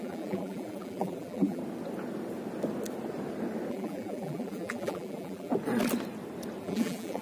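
Steady wash of water around a small boat, with small knocks and rustles of a gill net being hauled in and a fish worked out of the mesh; a louder knock about six seconds in.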